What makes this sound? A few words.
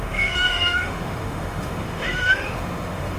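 cat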